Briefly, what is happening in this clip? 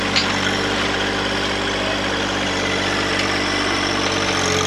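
John Deere 1025R compact tractor's three-cylinder diesel running steadily while the front loader works a stump bucket into the ground to dig a hole. Its note shifts slightly a few times, and two brief sharp clicks sound over it.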